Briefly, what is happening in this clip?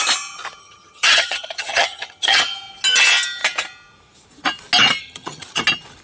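Finned metal heat sinks clanking and clinking as they are handled, knocked together and set down while scrap is sorted by hand. The strikes come irregularly in clusters with short pauses between, many with a brief metallic ring.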